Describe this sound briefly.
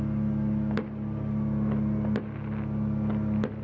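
Fireworks going off.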